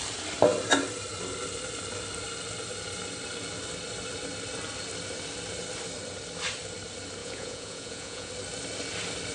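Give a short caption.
Fish chutney sizzling faintly in a kadai.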